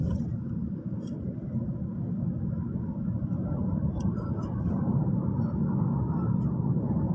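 Steady low rumble of road and engine noise heard from inside a moving vehicle travelling at speed along a highway.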